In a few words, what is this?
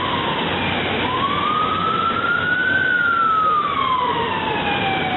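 siren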